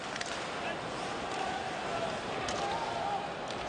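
Ice hockey arena crowd noise, a steady murmur with some voices, broken by a few sharp clacks of sticks and puck on the ice.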